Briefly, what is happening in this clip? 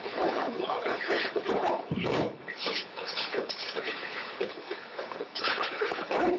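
A voice talking indistinctly throughout, with a few sudden sharp knocks.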